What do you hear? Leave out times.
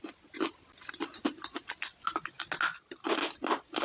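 Close-miked crunching and chewing of slate pieces (slate pencil and slate chunks), a dense run of crisp cracks and crumbles.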